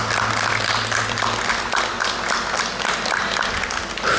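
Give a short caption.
Thin applause from a small seated audience.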